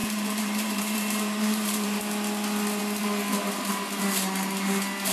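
Dash Premium 800-watt juicer running at speed: its motor makes a steady hum and whir.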